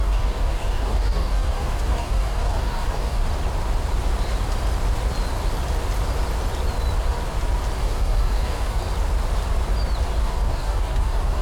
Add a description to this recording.
a morning in spring, at the poplar trees, with field larcs, dun crows, a nightingale and others, (Sony PCM D50, DPA4060)